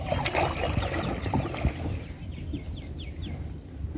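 Water splashing and dripping as a wet cast net is hauled out of the lake over the side of a wooden canoe. About halfway through comes a quick run of high bird chirps.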